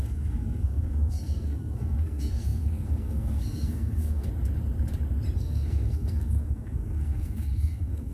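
Low, steady rumble of a Kombi van driving slowly, engine and road noise heard from inside the vehicle.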